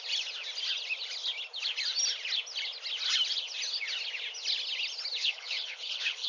Sound effects > Animals
birds sparrows 2
Sparrow bird singing
nature, birds, nuthatch